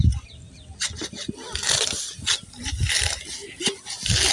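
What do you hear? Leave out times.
Hand sickle cutting through clumps of grass.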